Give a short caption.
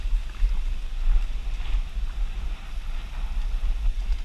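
Mountain bike riding a dirt singletrack, heard from a helmet-mounted camera: steady low wind buffeting and rumble on the microphone, with faint ticks and rattles from the bike over the trail.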